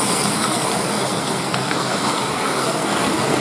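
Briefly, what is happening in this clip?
OO-gauge model locomotives and coaches running on sectional track: a steady rattle of small wheels over the rails and rail joints.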